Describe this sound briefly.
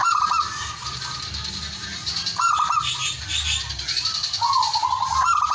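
Male zebra dove (perkutut) cooing.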